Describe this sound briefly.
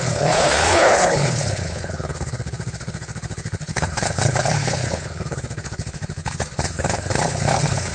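Yamaha Phazer MTX snowmobile's four-stroke twin, breathing through an aftermarket MBRP exhaust, revving up and down over and over as the sled struggles to climb a hill with too little snow.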